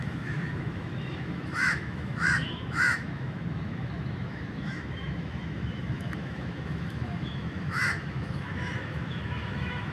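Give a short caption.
A crow cawing in short harsh calls.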